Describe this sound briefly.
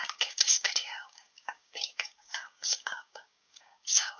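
A woman whispering close to the microphone.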